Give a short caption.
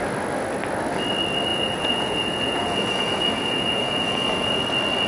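Steady background noise of a large indoor shopping mall.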